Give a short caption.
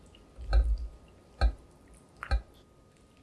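Silicone spatula stirring chopped chocolate and butter as they melt in a glass bowl over a hot water bath.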